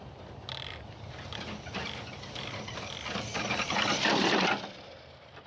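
Brushless CEN F450 radio-controlled truck on a 2S battery driving over dry grass and dirt: a dense crackling and rattling from its tires and chassis, swelling to its loudest about three and a half to four and a half seconds in and then falling away.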